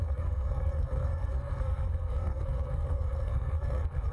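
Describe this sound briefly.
Loud, steady wind buffeting on the microphone of a camera mounted on a road bike's handlebars, mixed with the rumble of the tyres rolling on asphalt.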